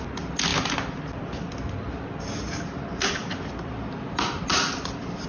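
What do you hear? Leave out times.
Hard plastic parts of a toy parking-garage playset clicking and knocking as they are fitted and snapped together by hand: irregular clicks and taps.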